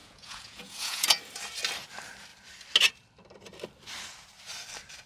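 Handling noises as a red extension cord is dragged over dry grass and plugged into a campsite power post: irregular rustling and scraping, with a sharp click about two and a half seconds in.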